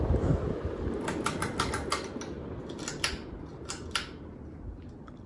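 A 44-inch Craftmade CXL ceiling fan with a 188x15 mm motor running fast, its steady rush of air fading as the microphone draws away from the blades. About a dozen light clicks come in quick succession in the middle.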